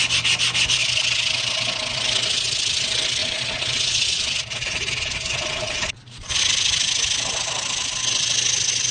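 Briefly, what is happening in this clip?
A strip of cloth-backed sandpaper pulled back and forth around a carved wooden lure body, shoe-shine style, sanding the body's edges round. It makes a rasping rub.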